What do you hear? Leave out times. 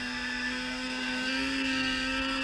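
Snowmobile engine running at high, steady revs as the sled climbs through deep powder.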